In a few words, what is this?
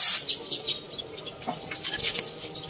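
metal parts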